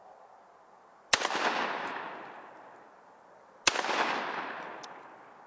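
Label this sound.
shotgun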